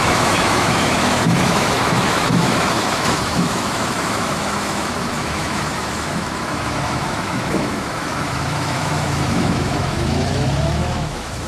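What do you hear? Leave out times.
Diesel tractor unit hauling an Aldi semi-trailer, its engine running as the rig manoeuvres and pulls away.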